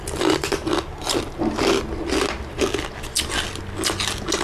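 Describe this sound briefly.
Two people crunching and chewing crispy chicharon bagnet (deep-fried pork belly bites), a rapid, uneven run of sharp crunches from each bite and chew.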